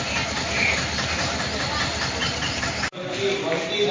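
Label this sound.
background noise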